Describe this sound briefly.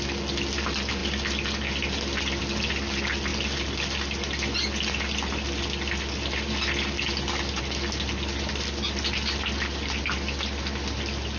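Hot oil sizzling and crackling steadily in a frying pan of breaded chicken pieces, with many small pops throughout.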